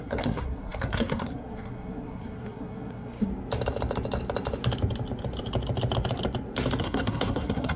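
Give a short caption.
Steady fast typing on a Topre Realforce R2 PFU Limited Edition keyboard with silenced 45g Topre switches (rubber domes over springs).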